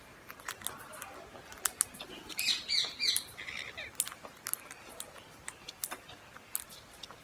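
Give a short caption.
Rose-ringed parakeets feeding on seeds, their beaks cracking and crunching with many scattered sharp clicks.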